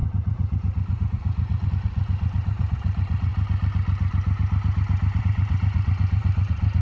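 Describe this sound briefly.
Suzuki Boulevard M109R's 1783 cc V-twin engine idling steadily, its exhaust note even and unchanging.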